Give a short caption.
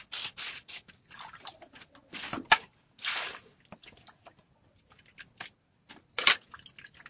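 Hands working raw rohu fish pieces in a steel bowl of water: irregular wet splashes, drips and sloshing.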